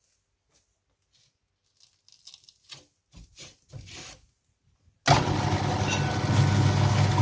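A few short scratchy rustles as a hook-and-loop sanding disc is pressed onto a drill press's backing pad. Then the drill press motor is switched on and runs steadily for about two and a half seconds before it is switched off and winds down.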